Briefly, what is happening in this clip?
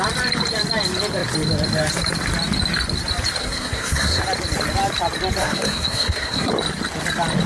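A herd of Amritsari goats bleating, with several quavering calls, over hoof steps and shuffling on dry ground. A thin steady high tone runs underneath.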